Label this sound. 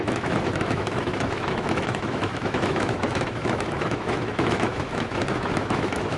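rain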